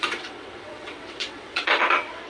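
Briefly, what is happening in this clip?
Spoon knocking and scraping against a kadhai as melting cream is stirred for ghee.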